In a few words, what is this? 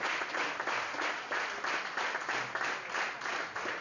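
audience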